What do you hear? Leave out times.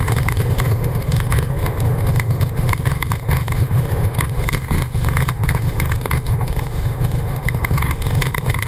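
Steady, loud low rumble of wind buffeting the microphone of a handlebar-mounted camera on a road bicycle riding at speed.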